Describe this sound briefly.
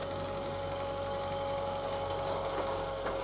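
Engine of a fork-equipped loader running as it lifts a stack of lumber.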